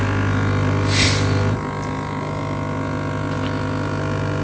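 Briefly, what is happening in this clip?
Nespresso Vertuo coffee machine humming steadily as it spins the capsule to read its barcode before brewing.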